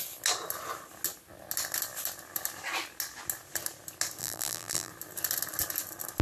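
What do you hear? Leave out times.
Irregular faint clicking and crackling from a small toy steam engine's boiler and burner as it heats up.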